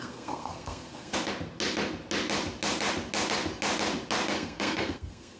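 Chef's knife chopping on a cutting board: about a dozen quick, evenly spaced strokes, roughly three a second, that stop about four and a half seconds in.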